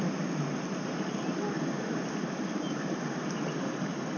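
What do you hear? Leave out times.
Steady rush of flowing water, an even hiss with no breaks.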